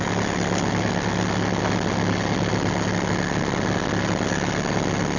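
Cessna 172's piston engine and propeller running at low taxi power after landing, a steady drone heard inside the cockpit.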